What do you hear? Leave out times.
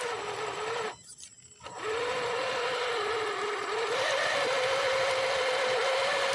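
Radio-controlled scale crawler truck's small electric motor and gearbox whining in repeated bursts as the throttle is applied and released, the pitch rising and falling, with short pauses between.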